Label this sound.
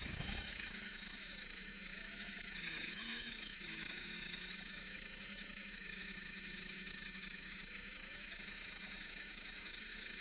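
drone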